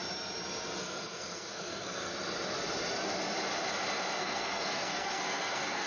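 ATJ model gas turbine engine in a radio-controlled jet starting up: a loud high whine with a rushing hiss, rising in pitch about two seconds in, holding steady, then easing down a little near the end.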